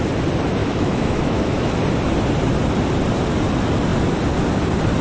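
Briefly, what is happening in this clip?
Ocean waves washing against the shore in a steady rush of surf.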